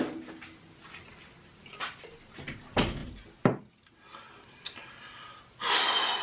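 Gulping water from a glass, then two loud knocks about three seconds in as the glass is set down on the table. A long breathy exhale through puffed cheeks comes near the end.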